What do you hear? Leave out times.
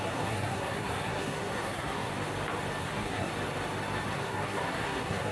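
Large sawmill band saw running and cutting a red meranti log as the log carriage rolls along its rails: a steady, dense mechanical noise over a low motor hum.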